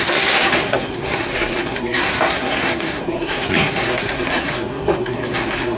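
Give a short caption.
Kitchen handling noise: soft scattered knocks and rustles of items being moved about, over a steady low appliance hum.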